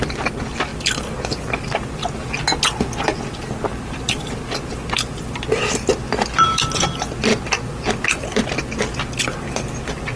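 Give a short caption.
Close-miked chewing and mouth sounds of a man eating with a spoon. Light spoon clinks on ceramic bowls ring briefly several times.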